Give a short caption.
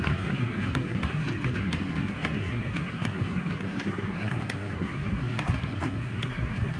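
Model diesel locomotive running on the layout's track: a steady low motor hum with fast, irregular clicking of wheels over the rails and rail joints.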